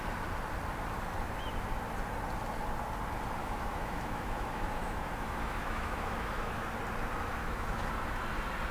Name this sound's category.
Soundscapes > Urban